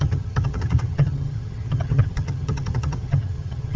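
Computer keyboard typing: runs of quick keystrokes, each a sharp click with a low thud, broken by a short pause about one and a half seconds in.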